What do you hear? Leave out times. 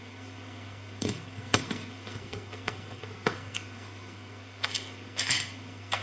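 Small, scattered clicks and taps of fingers handling plastic parts and tiny screws while the relay module is fitted into a 3D-printed plastic case.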